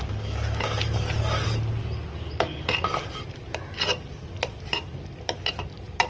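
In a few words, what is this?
ladle stirring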